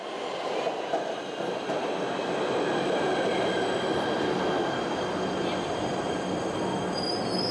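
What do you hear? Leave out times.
A PATH rapid-transit train rolling along the station platform.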